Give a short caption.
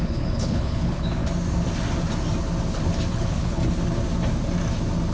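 Volvo B9TL double-decker bus's six-cylinder diesel running steadily on the move, heard from inside the lower deck: a low engine drone with a faint steady whine and a few light rattles.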